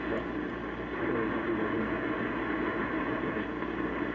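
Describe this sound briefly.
1937 Philco 37-610 tube radio hissing with AM static while its dial is tuned, a weak distant station faintly heard under the noise.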